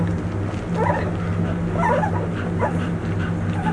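Nursing white Swiss shepherd puppies, 13 days old, whimpering in short high squeaks, about four of them, over a steady low hum.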